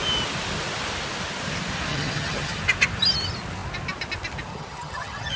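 Seagulls calling a few times, with a quick run of short notes about three and a half seconds in, over a steady wash of surf and wind.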